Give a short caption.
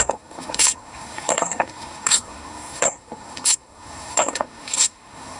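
Loose steel compressor bolts clinking against each other as they are set down on a pile.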